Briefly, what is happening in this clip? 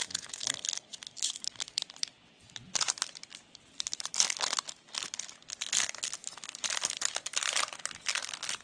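Crinkling and tearing of a Panini basketball card pack's wrapper being opened by hand, a dense run of crackles.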